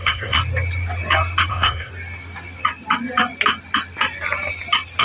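An irregular series of sharp ticks or taps, about two to four a second, over a low hum that fades out about two seconds in.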